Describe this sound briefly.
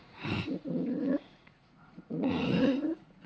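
Small long-haired dog growling in three short bouts, annoyed at being pestered and handled. A sharp click comes after the last growl.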